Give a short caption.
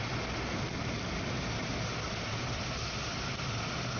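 Motorcycle riding uphill: wind rushing over the action camera's microphone on top of the Moto Guzzi California 1400 Touring's transverse V-twin engine pulling steadily.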